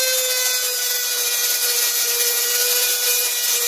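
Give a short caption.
Handheld rotary tool with a sanding drum running and grinding finger grooves into the brass and wood handle of a Buck 110 folding knife.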